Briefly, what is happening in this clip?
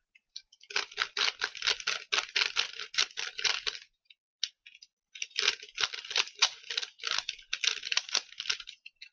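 Plastic Ghosthand 3x3 Rubik's cube being turned quickly by hand.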